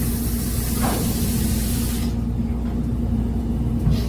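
Kitchen tap running hot water into the sink over hands being washed, a steady hiss that shuts off about two seconds in. A steady low hum runs underneath, and a faint click comes near the end.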